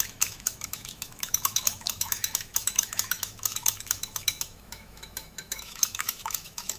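Metal wire whisk beating raw eggs and spices in a glass bowl: rapid, steady clicking of the wires against the glass.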